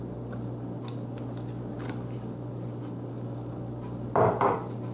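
A glass hot sauce bottle set down on a cloth-covered table: two short knocks close together near the end, over a faint steady room hum with a few light ticks.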